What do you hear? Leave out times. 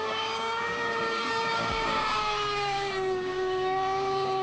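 Small car's engine revving hard.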